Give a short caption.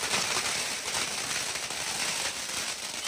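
Firecrackers crackling rapidly and continuously.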